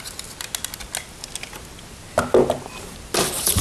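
Small sharp clicks of a heavy plastic and die-cast toy robot's parts being handled and snapped together. A louder knock comes about two seconds in, then a clunk with rustling near the end as the figure is set on the table and the instruction sheet is moved.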